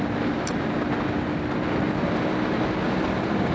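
Vespa P200E's 200 cc two-stroke single-cylinder engine running steadily while riding, heard from a helmet camera with wind rushing over the microphone. The engine's steady note fades a little near the end.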